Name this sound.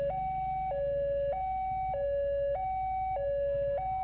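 crossing alarm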